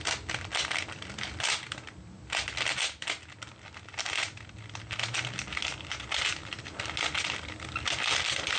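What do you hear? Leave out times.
Dayan Guhong 3x3 speedcube being turned fast by hand: rapid runs of plastic clicks as the layers snap round.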